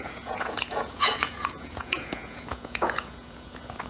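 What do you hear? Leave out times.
Fork clinking and scraping on a ceramic plate, with chewing of soft food between the clicks.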